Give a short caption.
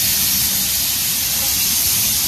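Steam hissing steadily from the narrow-gauge steam locomotive Maid Marian, a Hunslet saddle-tank engine, with steam escaping low at its front.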